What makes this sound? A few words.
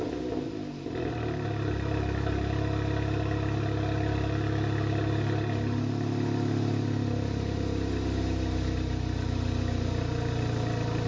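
car exhaust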